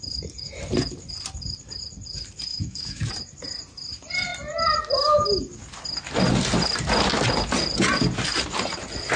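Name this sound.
cricket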